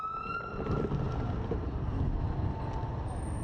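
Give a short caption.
Steady wind and rolling noise from riding a small bike on a brick street, with a fire truck siren sounding over it.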